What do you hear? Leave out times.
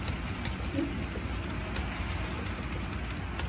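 Model railroad covered hopper cars and a caboose rolling steadily past on the track: a continuous rolling rumble with many light, irregular clicks from the wheels on the rails.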